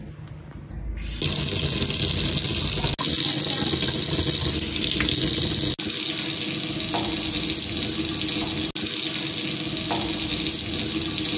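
Kitchen tap turned on about a second in, water streaming steadily from the mixer faucet into a stainless steel sink. The flow sound is louder at first and drops a step partway through.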